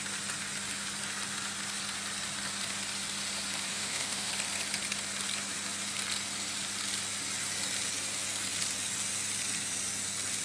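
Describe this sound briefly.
Märklin H0 model trains running on metal M-track: a steady rolling hiss and rattle of wheels on the rails over an even electric hum.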